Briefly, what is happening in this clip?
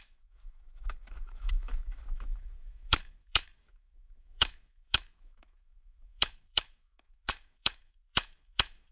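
A 9×19 mm Tanfoglio Stock II pistol fired in quick pairs of shots, about sixteen in all, two shots to each target, with short pauses between pairs.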